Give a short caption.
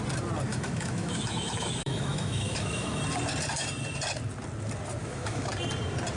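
Steady street traffic noise with voices in the background, and scattered clinks of a ladle against the pot and cups as soup is served.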